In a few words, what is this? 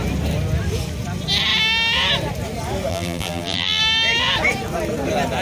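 goat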